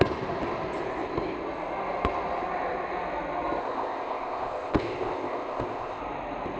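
A light ball being set back and forth by hand: about five sharp slaps a second or more apart as players' hands strike it, over steady hall noise.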